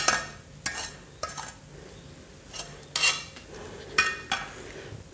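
Wooden spatula scraping and knocking against a wok, scraping sautéed chili paste out of it: about half a dozen short scrapes, each with a faint ring, the loudest about three seconds in.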